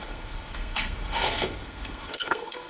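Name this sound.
carburettor linkage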